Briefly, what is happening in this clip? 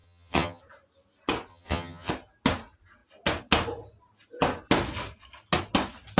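Gloved punches landing on a hanging heavy bag.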